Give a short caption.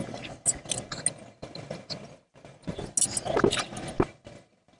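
Gas welding torch at work on a stainless steel exhaust header pipe: the hiss and crackle of the flame, with irregular metallic clinks and taps from the filler rod and pipe in the vise, broken by a couple of brief silent gaps.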